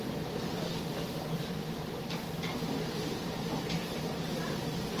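Large round Mongolian barbecue griddle in use: a steady low rumble and hiss with food sizzling on the hot surface. A few sharp scrapes and clicks come irregularly as the cooks' long cooking sticks strike the griddle.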